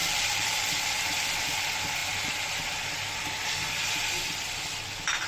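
Water just poured into hot oil and fried vegetables in a kadhai, sizzling steadily and slowly dying down. A brief clink comes near the end.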